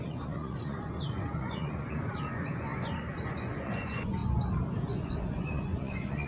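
Small birds chirping, a quick run of short high notes that is busiest in the middle, over a low rumble of wind on the microphone.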